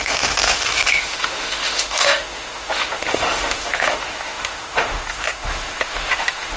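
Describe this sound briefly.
Plastic parts of a Philips PowerPro Compact vacuum cleaner's tube and handle being handled and fitted together: scattered clicks and knocks.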